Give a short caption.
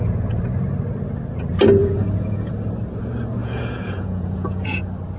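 Craftsman snowblower's small single-cylinder engine running on a cold start, a steady hum that slowly gets quieter.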